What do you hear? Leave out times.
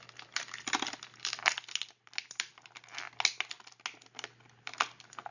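Clear plastic blister packaging crinkling and crackling in the hands as an action figure and its small pieces are worked loose from the tray. The crackles come irregularly.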